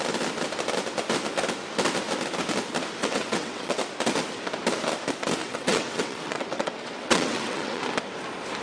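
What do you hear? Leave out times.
A fireworks display going off continuously, with rapid bangs and crackling over the hiss of spark fountains.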